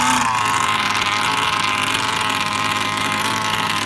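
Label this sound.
boat engine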